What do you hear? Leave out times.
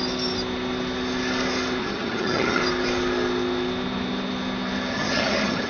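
Loud steady rushing noise with a low hum, and a car approaching along the street.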